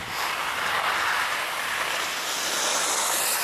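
Skis sliding over packed piste snow: a steady scraping hiss that swells and eases as the skier turns, with some wind over the microphone.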